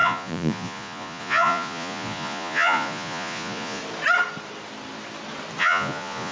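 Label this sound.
dog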